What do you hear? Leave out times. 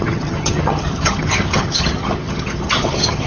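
Two people eating rice and curry with their hands from metal plates: chewing and mouth sounds, with many small, sharp clicks of fingers and food against the plates, over a low steady hum.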